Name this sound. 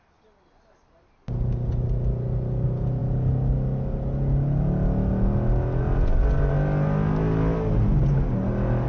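car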